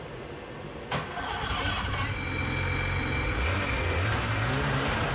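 Ski-Doo snowmobile engine running, revving up about three seconds in and holding at higher revs as the sled is driven and pushed up the trailer ramp. A sharp knock at the start and another about a second in.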